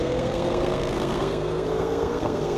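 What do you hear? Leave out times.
Aprilia Tuono V4 1100 RR's V4 engine under hard riding, its pitch climbing under acceleration and dropping back on the throttle again and again through a run of bends. Wind rush on the microphone runs underneath.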